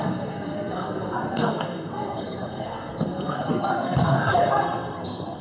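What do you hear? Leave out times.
A basketball bouncing on a gym floor during play, with spectators' voices and shouts echoing around the hall.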